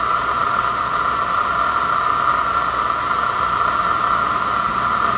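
Steady, unchanging hiss with no distinct events.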